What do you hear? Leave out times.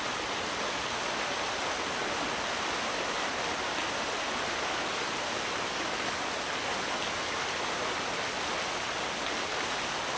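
Steady rush of running water pouring into a rocky pool, even and unbroken.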